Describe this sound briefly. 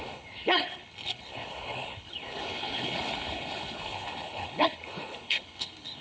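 Short shouted commands from an elephant's handler (mahout).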